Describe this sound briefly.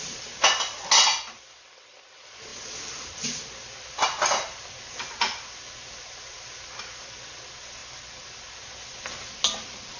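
Diced vegetables, frozen carrots among them, sizzling gently over low heat in an enamelled cast-iron Dutch oven, with a wooden spoon stirring and knocking against the pot and bowl several times.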